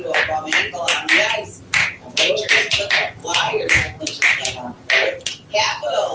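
A quick, uneven run of sharp clicks, about two to three a second, over faint talk in the background.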